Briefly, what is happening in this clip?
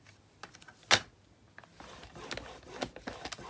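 Cardstock being scored on a Stampin' Up! paper trimmer and lifted off it. There are sharp plastic clicks and taps from the trimmer and card, with rustling and sliding card in between.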